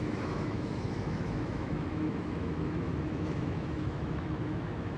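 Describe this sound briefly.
Steady road traffic noise, with motor vehicles running and passing close by.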